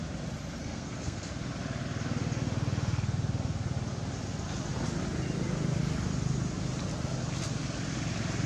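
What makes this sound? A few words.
engine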